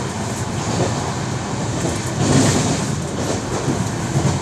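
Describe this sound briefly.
Inside a passenger train coach running through a station without stopping: the steady noise of wheels on the rails and the coach in motion, with voices in the background.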